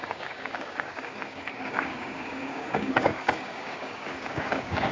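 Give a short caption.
Full-suspension mountain bike rolling down a rough, stony singletrail: irregular clicks and knocks as the bike rattles over rocks, over a steady rush of tyre noise.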